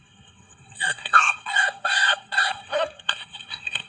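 A small dog whining: about five high whines in quick succession, each sliding down in pitch, the later ones held lower and steadier. They are followed near the end by a run of short clicks and rattles.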